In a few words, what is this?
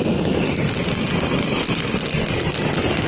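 campfire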